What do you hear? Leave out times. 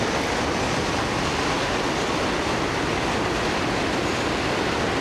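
R62A subway train on the 7 line pulling out of an elevated station, its wheels and motors on the steel structure making a loud, steady rumble.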